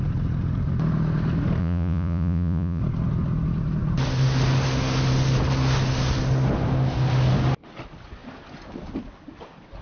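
Inflatable dinghy's outboard motor running at speed, with wind on the microphone. About four seconds in, the hiss of spray and rushing water joins it. Near eight seconds the sound drops off suddenly to quieter wind rush.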